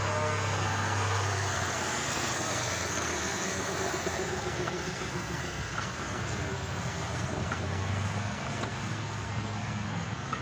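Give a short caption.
Steam-hauled train of vintage passenger carriages running slowly past on the track, growing louder as it draws close. A steady low hum runs under it, and a higher pitch falls as the train comes level.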